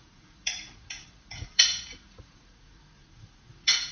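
A metal knife clinking against a ceramic plate as a slice of cake is cut: five sharp clinks, the loudest about two seconds in and near the end.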